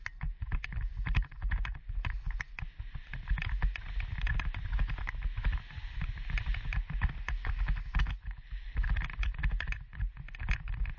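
Skis hissing and scraping over groomed snow at speed, with frequent sharp clatters, while wind buffets the helmet-mounted camera's microphone in a heavy rumble. It eases off just before the end as the skier slows to a stop.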